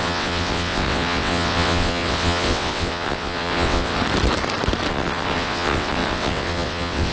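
Heavy rain pouring down: a steady, dense hiss of falling rain with countless small drop impacts.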